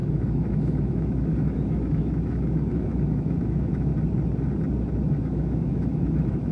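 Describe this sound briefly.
Steady in-flight cabin drone of an Airbus A321 from a seat by the wing: engine and airflow noise, a constant low rumble that does not change.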